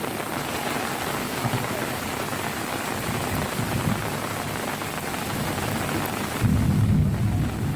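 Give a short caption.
Heavy rain falling steadily, an even hiss.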